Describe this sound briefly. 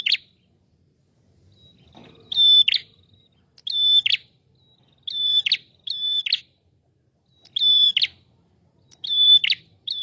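Red-headed tailorbird (prenjak kepala merah) calling.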